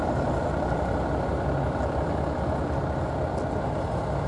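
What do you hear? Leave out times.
A large engine idling steadily, its level even throughout.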